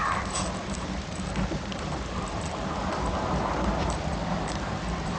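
Close-miked chewing of a mouthful of khichuri: wet smacking and many small, quick mouth clicks, while fingers gather rice on a steel plate.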